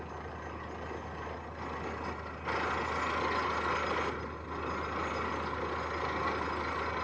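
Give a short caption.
Borewell drilling rig running steadily, its engine and compressor droning while water is blown out of the freshly drilled bore.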